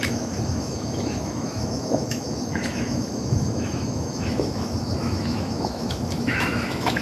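Steady high insect chirring, with quiet eating sounds of someone sipping broth from a foam instant-ramen cup and eating noodles with chopsticks. A sharp click near the end.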